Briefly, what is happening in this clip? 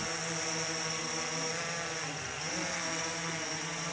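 Blade 350QX quadcopter's four brushless motors and propellers buzzing steadily as it hovers, the pitch bending briefly as the motors correct its erratic drift.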